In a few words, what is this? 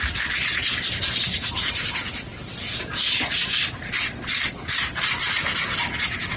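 paintbrush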